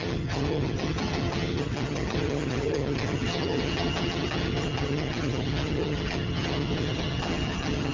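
New York City subway train running past close by, a steady low rumble with its wheels clicking over the rail joints. A thin, steady high whine comes in about three and a half seconds in.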